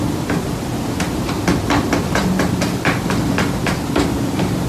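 Light, irregular clicking as a squeeze bottle of liquid craft glue is run along a cardstock score line, a dozen or so ticks over about three seconds, over a faint steady hum.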